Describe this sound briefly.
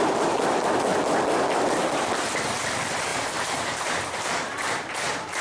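A roomful of people clapping together in time. The claps speed up into a continuous roll of applause.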